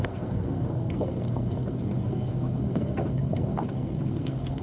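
Fishing boat on open water: a steady low motor hum, with faint scattered clicks and ticks over it.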